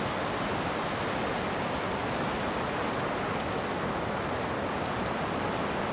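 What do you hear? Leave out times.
Steady rush of high river water pouring over and around a temporary cofferdam, an unbroken wash of noise.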